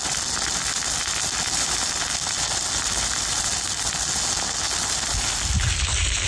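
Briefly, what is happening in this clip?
Breakfast food frying in a pan: a steady sizzle.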